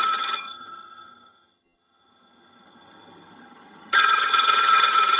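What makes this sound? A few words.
telephone bell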